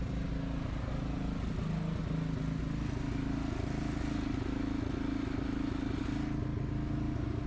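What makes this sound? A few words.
engine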